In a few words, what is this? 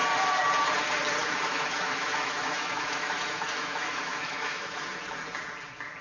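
applause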